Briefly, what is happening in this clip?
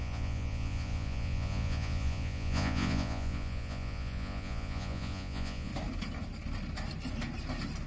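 Sonalika DI 47 RX tractor's three-cylinder diesel engine running steadily while it pulls a trolley over rough ground.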